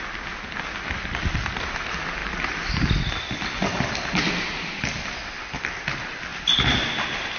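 A futsal ball kicked and bouncing on a sports hall's hard floor: a few separate thuds, the loudest about three and four seconds in and again near the end, echoing in the large hall.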